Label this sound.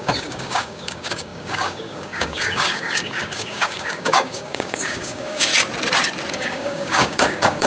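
wall tile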